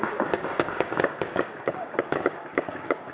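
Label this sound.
paintball marker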